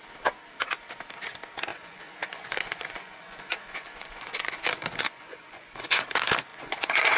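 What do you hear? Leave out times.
Irregular clicks and knocks of clear plastic storage boxes and dry hamster biscuits being handled on a table.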